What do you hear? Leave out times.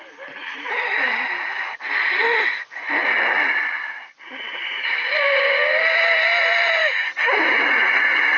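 A woman's laboured, wheezing breathing on supplemental oxygen: breath after breath, many with a wavering whistle, the breathing of damaged lungs.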